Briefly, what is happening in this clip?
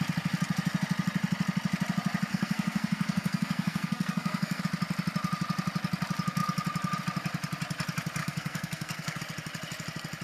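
Single-cylinder engine of a two-wheel hand tractor running steadily under load as it drags its cage wheels and harrow through a flooded rice paddy, a rapid even putter.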